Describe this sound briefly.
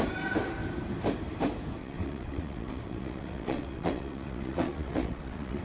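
A JR 719 series electric train running slowly past along the platform track. Its rumble grows louder.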